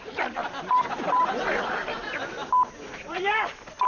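Short censor bleeps, single steady beeps near 1 kHz, sounding four times at uneven intervals over shouted, angry speech.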